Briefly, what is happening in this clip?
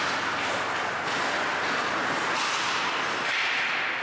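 Ice hockey play heard from rinkside: skate blades scraping and carving the ice, with a handful of sharp cracks of sticks and puck.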